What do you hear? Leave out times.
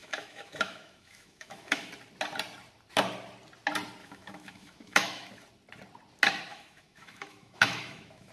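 Chopsticks and a spoon knocking and scraping against a plastic tub while chicken feet are tossed in a sticky chili-satay marinade.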